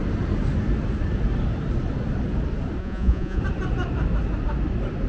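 Steady low rumble of city background noise, with no clear rise, fall or rhythm.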